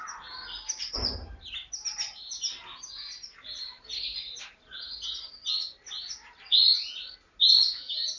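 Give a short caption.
Caged canary singing.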